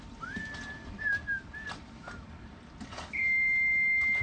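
Yanmar engine panel alarm buzzer sounding one steady high-pitched tone that starts about three and a half seconds in, with the marine diesel engine starting as a low steady hum about a second later. Before it, a brief wavering whistle-like note.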